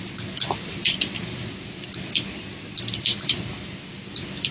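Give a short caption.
Irregular clicks of a computer mouse and keyboard, some single and some in quick runs, as text is placed and typed in Adobe Illustrator. A faint low hum sits underneath.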